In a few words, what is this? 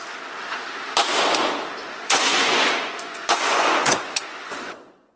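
rifle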